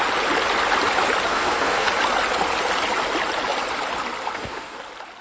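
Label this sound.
water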